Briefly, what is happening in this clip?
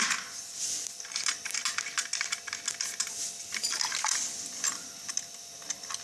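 Handling noise from hand wiring work: irregular clicks, taps and scratching as insulated wires are handled and pushed onto the terminals of a fan regulator module and socket in a small wooden box.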